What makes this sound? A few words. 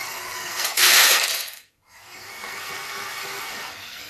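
Lego model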